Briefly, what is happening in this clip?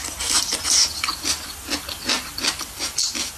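Close-miked chewing of pork belly and sausage.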